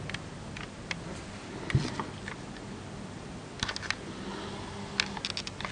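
Raindrops tapping on a window pane and its sill: irregular sharp ticks, sparse at first and coming thick and fast in the middle, over a faint low hum.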